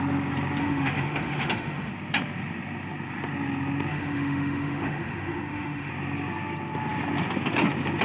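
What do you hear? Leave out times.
Diesel engine of a JCB 3DX backhoe loader running under hydraulic load as the backhoe works earth, with scattered knocks and clatter of soil and stones from the bucket.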